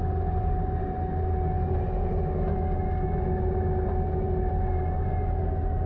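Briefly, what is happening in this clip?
Kubota SVL95-2s compact track loader's diesel engine running steadily under load with a steady whine over a heavy rumble, heard from inside the cab as the machine drives.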